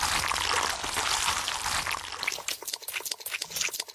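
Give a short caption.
Wet, hissing water noise like water pouring or trickling over mud.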